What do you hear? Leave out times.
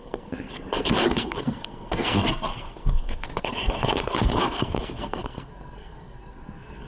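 Handling noise from a phone being gripped and repositioned close to its microphone.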